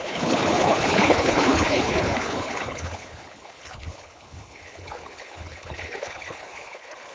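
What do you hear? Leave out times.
Small sea waves washing in among large shoreline boulders and draining back, with a hiss of foam and gurgling water between the rocks.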